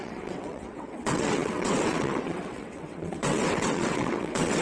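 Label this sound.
fireworks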